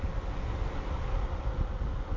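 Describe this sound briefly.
Wind rumbling on the camera microphone of a moving electric mountain bike, with the tyres rolling over the lane surface.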